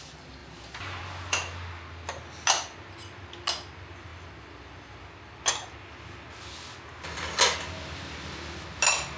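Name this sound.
pot lids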